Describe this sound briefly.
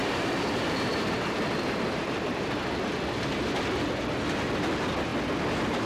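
A train's cars rolling past close by, a loud, steady rumble and rattle of wheels on the rails that goes on without a break.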